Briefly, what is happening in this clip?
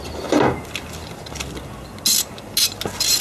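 Irregular clicks and sharp knocks from a socket ratchet and metal panel fixings as bolts on a replacement car front wing are worked and tightened.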